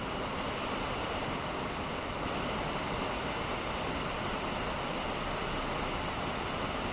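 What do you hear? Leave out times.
Large football stadium crowd's steady roar, cheering a goal.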